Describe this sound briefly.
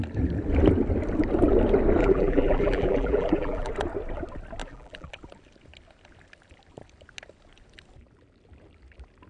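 Underwater water sound: a deep rumbling wash with two long surges of bubbling and gurgling.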